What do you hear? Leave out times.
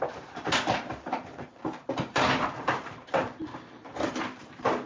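A dense run of rustles, clicks and knocks from handling things off camera as a Gelli gel printing plate is got out.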